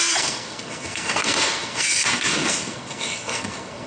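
Cordless drill turning the oil injection pump of a Rotax two-stroke snowmobile engine to prime it, running at a steady speed and stopping about half a second in. After that, a few short clicks and knocks.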